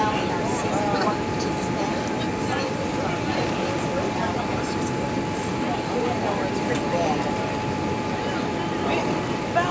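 Steady cabin noise inside a Boeing 787-8 airliner on final approach with flaps extended: engines and airflow making an even rush, with a thin steady tone over it. Passengers talk faintly in the background.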